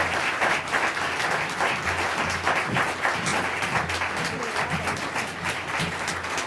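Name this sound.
audience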